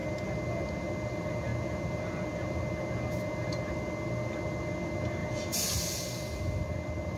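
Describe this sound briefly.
Two coupled locomotives, a diesel and an electric, standing and running steadily with a hum and a thin high whine.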